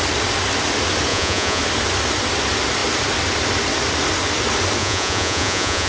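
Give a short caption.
Steady rushing of small waves washing along a rocky shore, heard as an even hiss that does not change.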